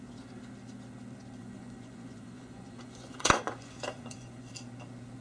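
A low steady hum, then a sharp click nearly three and a half seconds in and a few lighter clicks after it: small screws being unscrewed and handled.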